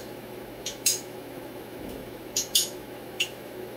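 About six faint, sharp clicks at uneven intervals from a screwdriver turning the small screws that hold the tweeter on a Bowers & Wilkins CM1 speaker.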